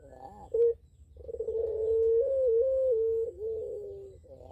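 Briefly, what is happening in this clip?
Puter pelung, a domestic ringneck dove kept in Indonesia for its long coo, cooing in a steady rhythm.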